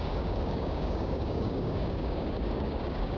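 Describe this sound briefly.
Strong wind buffeting the microphone: a loud, steady rumble heaviest in the low end, with a hiss above it.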